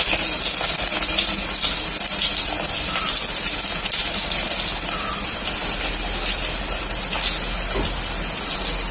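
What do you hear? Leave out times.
Mustard seeds popping in hot oil in a clay pot.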